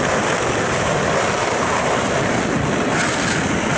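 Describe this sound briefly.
Skateboard wheels rolling steadily over asphalt, with a few brief clicks from the board along the way.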